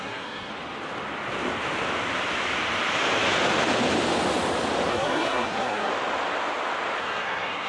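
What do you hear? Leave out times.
Sea waves breaking and washing up the beach.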